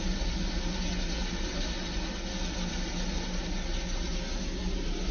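Darjeeling Himalayan Railway toy-train locomotive running steadily, a continuous mechanical rumble under a hiss.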